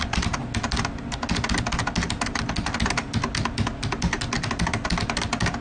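Typing on a computer keyboard: fast, irregular key clicks that stop suddenly near the end.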